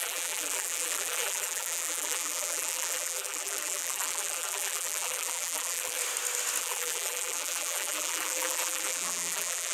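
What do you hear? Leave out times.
N-scale model trains (a KATO E259 series Narita Express and a TOMIX 209 series 2100) running on plastic track, a steady mechanical whirring and fine rapid clicking from their motors, gears and wheels.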